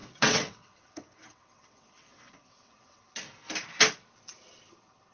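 Stopper plates being taken off a knitting machine's needle bed: a series of sharp clacks and knocks, a cluster around half a second in and another, the loudest, around three and a half seconds in.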